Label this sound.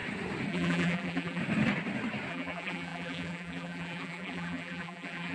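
train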